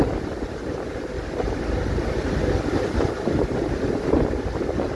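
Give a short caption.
Steady rushing noise of wind buffeting the microphone over the wash of choppy river water around a moving ferry, with a deep rumble underneath.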